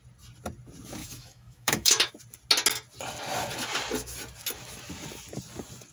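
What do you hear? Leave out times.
Scattered clicks, knocks and rustling of a socket wrench and parts being handled on the hybrid battery pack's metal case while the cooling fan is unbolted.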